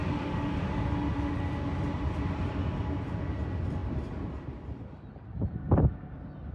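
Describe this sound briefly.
Autorack freight train rolling past behind BNSF ES44C4 locomotives: a steady rumble of wheels on rail with a few held tones.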